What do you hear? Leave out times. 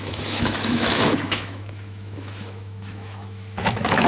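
A Product Enterprise movie Dalek toy being taken out of its cardboard box and packaging: rustling, scraping and knocks.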